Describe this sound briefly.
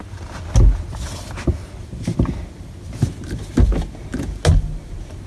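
A phone being handled inside a car cabin: irregular knocks, thumps and rubbing against the dashboard, about a dozen sharp knocks over a low rumble.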